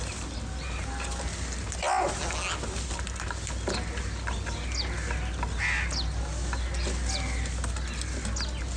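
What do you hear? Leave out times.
House crows calling while they feed in a flock.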